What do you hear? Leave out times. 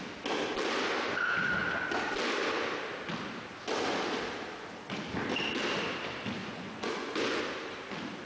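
Squash rally: the ball cracks off rackets and the court walls about a dozen times at an uneven pace, each hit ringing out in the echoing court. Two brief high squeaks sound in between.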